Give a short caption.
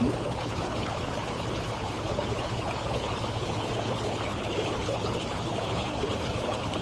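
Shallow creek water running over rocks.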